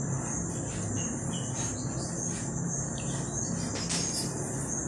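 Chalk scratching on a blackboard in short strokes as a drawing is traced, the clearest stroke about four seconds in. Behind it runs a steady high-pitched drone with a low hum.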